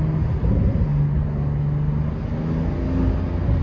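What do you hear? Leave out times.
Porsche 911's flat-six engine heard from inside the cabin while driving at moderate speed, over steady road noise. The engine note mostly holds steady and rises and drops with throttle and gear changes.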